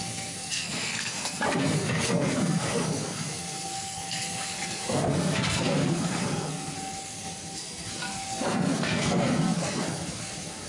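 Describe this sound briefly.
Automatic billet forging line cycling.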